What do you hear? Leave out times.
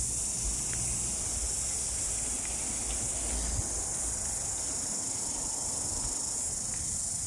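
Steady insect chorus: a continuous high-pitched shrill drone that holds unchanged throughout.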